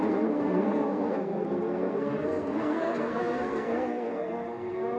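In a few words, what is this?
race car engine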